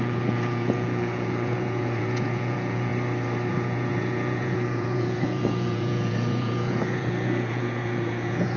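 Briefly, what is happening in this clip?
Small boat's outboard motor running at a steady speed, a constant even hum.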